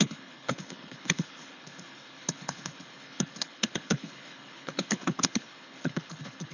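Computer keyboard being typed on: irregular key clicks in short runs with brief pauses, as a word is typed.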